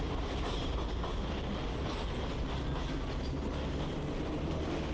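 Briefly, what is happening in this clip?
Vintage BMT BU wooden gate car train moving along elevated track, a steady noise of its wheels running on the rails.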